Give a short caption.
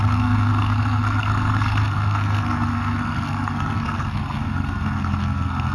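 Honda Transalp motorcycle engine running at a steady cruise, heard with loud wind and road noise.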